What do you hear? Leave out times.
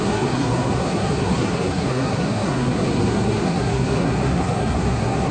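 DAF LF55 skip loader truck's diesel engine idling steadily.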